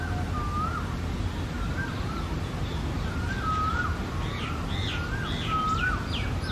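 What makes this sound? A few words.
birds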